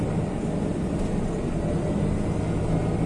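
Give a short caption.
BMC Belde city bus heard from inside the cabin while on the move.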